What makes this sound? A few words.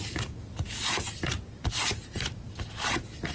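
trading cards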